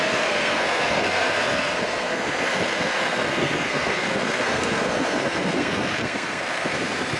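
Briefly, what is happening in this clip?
Honda CRF250L's single-cylinder four-stroke engine running steadily while riding on gravel, its pitch rising and falling a little with the throttle. It is heard from on board the bike, under a haze of tyre and wind noise.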